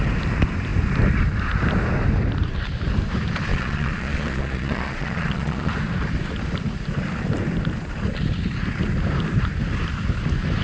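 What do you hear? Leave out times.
Wind buffeting the microphone during a downhill run on skis or a snowboard, with the hiss of edges sliding and scraping over packed snow rising and falling throughout.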